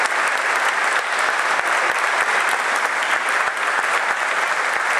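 Audience applauding steadily in a large, reverberant church.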